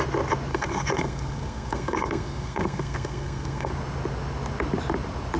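Clear plastic lens cover of a car's door step light being handled and fitted into its housing: irregular light clicks, taps and scrapes of plastic on plastic, over a faint steady low hum.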